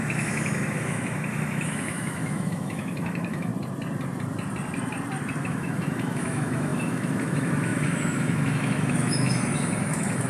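Steady road traffic: the engines of passing vehicles.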